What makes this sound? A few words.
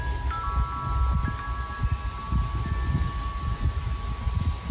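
wind chime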